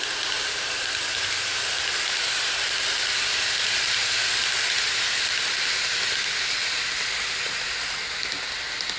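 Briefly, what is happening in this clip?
N gauge model of a 103 series electric train running along the layout track, giving a steady high whirring hiss of motor and wheels on rail.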